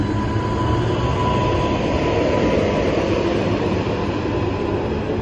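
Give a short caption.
Transport for Wales Class 230 multiple unit pulling away from the platform and accelerating.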